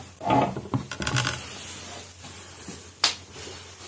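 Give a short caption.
Handling noise of a computer motherboard being moved and turned over on a wooden table: light clicks and taps from its plastic and metal parts.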